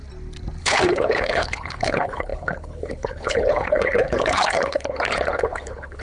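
Loud, close-up water splashing and bubbling as a swimmer goes off a boat into the sea with an action camera. It comes in irregular bursts, starting about a second in and easing off near the end.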